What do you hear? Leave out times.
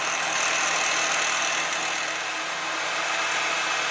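Wood lathe running while a carbide-insert cutter roughs a square wooden blank down to round. A steady motor hum sits under the continuous noise of the cut.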